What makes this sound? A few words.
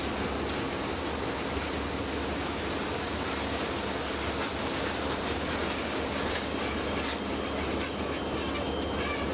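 train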